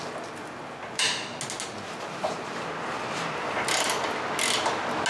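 Hand ratchet clicking in short spells, with sharp metallic clicks and a quick run of three, as it loosens a brake caliper mounting bracket bolt. A steady hiss rises in the background from about halfway through.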